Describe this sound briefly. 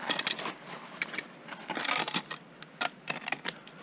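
Black Diamond ice axes and crampons striking and scraping into plastic waterfall ice as the climber moves up the column.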